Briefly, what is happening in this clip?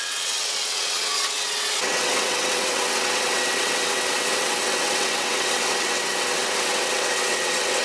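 Makita circular saw running and cutting through a plywood panel.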